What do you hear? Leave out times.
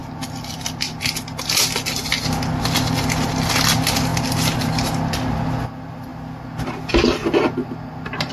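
Protective plastic film being peeled off and crinkled in the hands, with rustling, scraping and small clicks of handling new parts.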